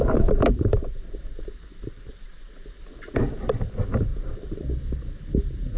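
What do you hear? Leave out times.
Muffled water noise heard underwater through a waterproof camera housing.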